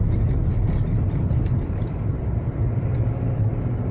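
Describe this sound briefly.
Car cabin noise of tyres and running gear rumbling over a broken, patched road surface.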